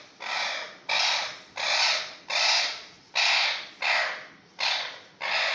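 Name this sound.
parrot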